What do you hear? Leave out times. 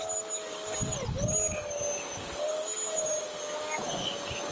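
Bosch AKE 35 electric chainsaw running with its chain cutting into a deadwood trunk.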